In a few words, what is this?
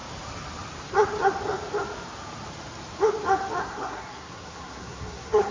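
dog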